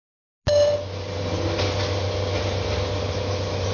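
Steady background noise of building and demolition machinery, a low hum with a constant mid-pitched tone over an even rumble, starting abruptly just under a second in.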